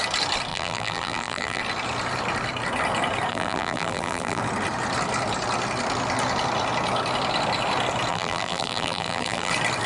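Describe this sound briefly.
A 225 hp Evinrude outboard motor on a bay boat running steadily at idle as the boat is eased in to a dock.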